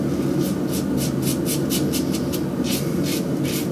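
RazoRock German 37 Slant safety razor with a Rapira blade scraping through lathered beard stubble in short, quick strokes, about four a second, over a steady low hum.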